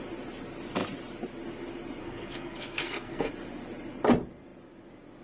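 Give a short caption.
Honda Brio's four-cylinder engine idling with the air conditioning on, a steady hum inside the cabin, while the driver's door is unlatched and swung open with a few clicks.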